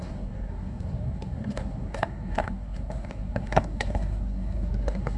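A metal utensil knocking and scraping against a plastic blender jar as blended mixture is tapped out into a steel mixing bowl: a string of sharp clicks and taps, most of them in the second half, over a low steady hum.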